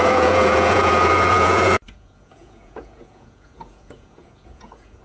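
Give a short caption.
Sewing machine motor running at speed while winding a bobbin, its pitch creeping slightly upward.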